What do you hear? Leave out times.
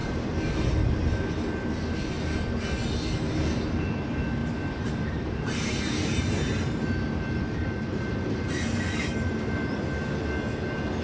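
Double-stack intermodal freight train's container well cars rolling past, a steady rumble and rattle of steel wheels on rail.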